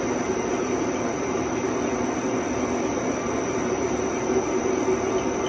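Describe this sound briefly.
ALCK6150 CNC lathe running under test, turning a long metal bar held in a steady rest: a steady machine hum with a thin high whine, broken a few times by short hissing bursts.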